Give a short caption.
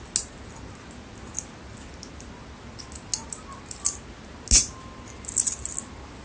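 Stainless steel watch bracelet and fold-over clasp being handled: scattered light metallic clicks and clinks, with one louder, sharper click late on.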